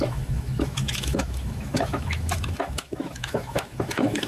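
Flat-blade screwdriver prying the plastic grille off a small portable speaker: irregular small clicks and scrapes of plastic on plastic and metal, with one sharper click about one and a half seconds in.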